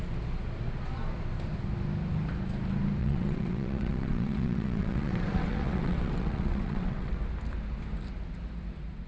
興東路, 羅東鎮賢文里 - walking on the Road
walking on the Road, Various shops voices, Traffic Sound
Yilan County, Taiwan